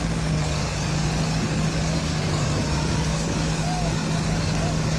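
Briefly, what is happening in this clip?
Massey Ferguson tractor diesel engine running at a steady speed.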